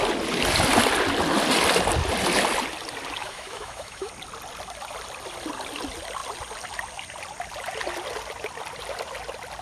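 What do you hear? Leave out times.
Shallow river water running over rock shelves and algae-covered shallows.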